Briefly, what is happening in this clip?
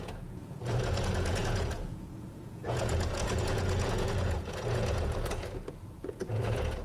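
Domestic sewing machine stitching through a fabric pot holder in about four short runs, starting and stopping between them as the fabric is guided along.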